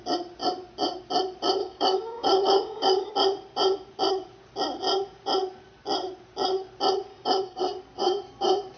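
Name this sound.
howler monkey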